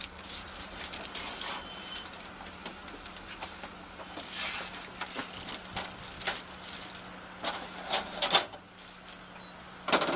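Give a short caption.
Plastic packaging rustling and crinkling, with scattered clicks and knocks of parts being handled in a photocopier's pull-out paper tray, over a faint steady low hum.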